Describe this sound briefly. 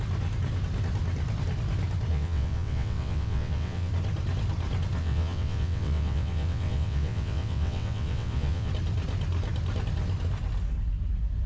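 Vehicle engine running with a steady low rumble.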